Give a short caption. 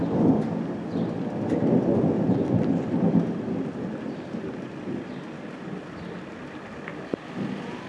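Thunder rumbling in long rolls over a steady background hiss.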